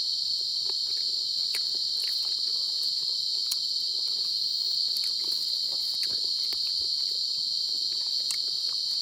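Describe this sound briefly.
Steady, high-pitched chorus of night insects, one unbroken shrill drone, with faint scattered clicks and rustles of hands picking at food.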